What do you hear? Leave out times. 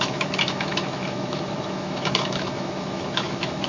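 Computer keyboard typing.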